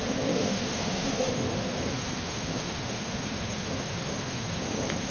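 Steady, high-pitched insect drone, unbroken and even in level.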